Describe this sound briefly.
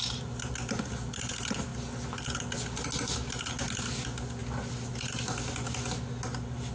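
Typing on a computer keyboard in short, irregular bursts of clicks, over a low steady hum.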